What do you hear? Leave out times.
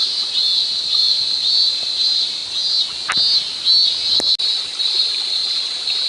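A chorus of insects: a steady, high-pitched shrill trill that pulses quickly and never stops.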